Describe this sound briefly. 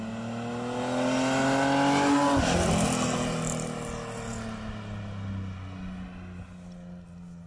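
1978 Datsun 280Z's straight-six, breathing through aftermarket headers and a Magnaflow muffler, in two fly-bys. Each time the engine note climbs steadily as the car approaches and drops sharply in pitch as it passes.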